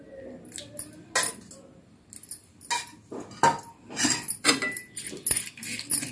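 Metal spoon clinking and scraping against a metal kadai as curd is stirred into cooked ivy gourd pieces: a few scattered taps at first, then quicker, busier clinks from a little past the middle as the stirring gets going.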